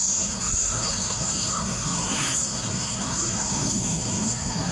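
Steady high-pitched chirring of insects, with a couple of brief soft scuffs in the first second.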